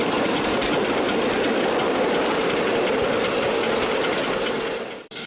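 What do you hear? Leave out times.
Ride-on miniature live steam locomotive running along its track, heard from on board: a steady rumble and clatter of the wheels on the rails.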